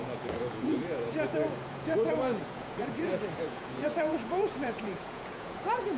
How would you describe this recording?
so called holy St. Jonas spring and local peoples taking it's water